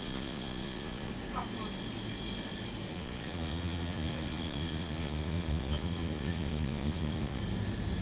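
Steady hum of a shop's refrigerated drinks chillers, their fans and compressors running, growing a little louder about halfway through.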